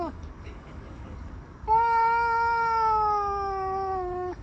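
Black-and-white cat yowling. The end of one call falls away just after the start, then about two seconds in comes one long drawn-out call that slowly sinks in pitch and stops abruptly.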